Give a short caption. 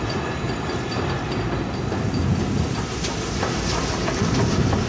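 Steam train's carriages rolling across an arch bridge, wheels clattering over the rail joints with a hiss of steam.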